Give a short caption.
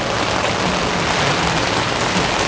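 Heavy rain falling steadily, an even hiss.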